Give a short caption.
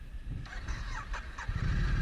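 2015 Ducati Multistrada's L-twin engine running at low speed.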